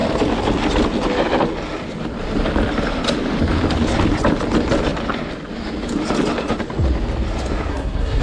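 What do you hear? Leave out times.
Electric mountain bike riding down a rough trail on Maxxis Assegai MaxxGrip tyres: tyres rolling over dirt and rocks, frequent knocks and rattles from the bike, and wind buffeting the microphone.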